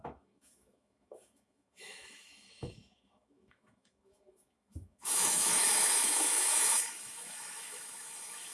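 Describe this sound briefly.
A few light knocks and handling noises.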